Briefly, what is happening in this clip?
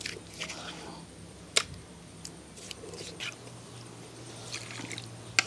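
Scattered soft wet scrapes and taps as thick ground spice paste is scraped off a stone grinder by hand and dropped into a steel bowl.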